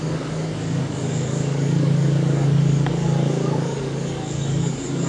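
Insects chirring in a high, even pulse, about three times a second, over a steady low hum that swells in the middle; one short sharp note about two and a half seconds in.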